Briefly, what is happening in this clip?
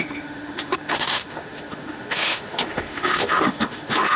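Metalworking sounds: steel parts knocking and clinking as they are handled.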